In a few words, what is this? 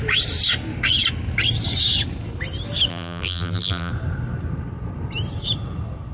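macaque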